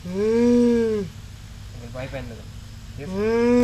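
A long, low moaning call that rises and then falls in pitch, heard twice, each about a second long and about three seconds apart.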